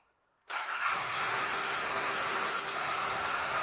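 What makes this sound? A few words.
motorcycle engine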